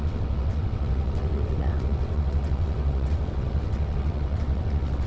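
A steady low hum with a fast, even flutter that does not change; near the middle there is a faint, brief murmur of voice.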